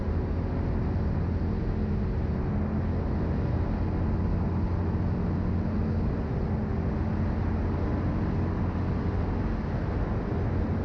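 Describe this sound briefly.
Linhai 500 ATV's single-cylinder four-stroke engine running steadily while the quad cruises along a paved road, a constant drone with only slight drift in pitch.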